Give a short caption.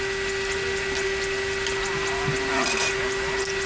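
Light handling of a cardboard box model and its cardboard-roll legs on a tabletop: a few small taps and knocks.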